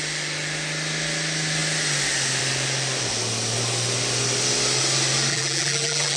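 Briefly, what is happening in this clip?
Diesel engine of an International Harvester pro farm pulling tractor running flat out under load.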